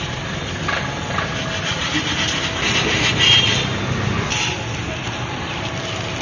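Popped popcorn being scraped and turned around a large iron wok with a flat wooden scraper: an irregular dry scraping and rustling, louder in a few strokes. A steady low rumble runs underneath.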